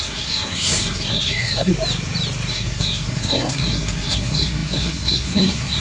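Chickens: a steady run of short, high peeping calls, about four a second, typical of chicks, with a few lower clucks now and then.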